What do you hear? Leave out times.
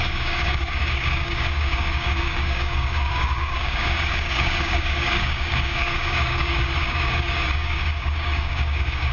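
Porsche 944 Turbo driving at speed, heard from a camera mounted outside on its front wing: heavy wind rumble on the microphone mixed with the turbocharged four-cylinder's engine note and tyre noise, at a fairly even level with no sharp changes.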